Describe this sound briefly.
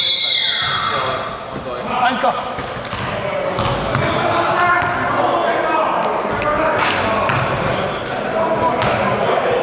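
Basketball bouncing on a sports-hall floor during play, with short sharp knocks scattered through. Indistinct voices chatter throughout, and everything echoes in the large hall.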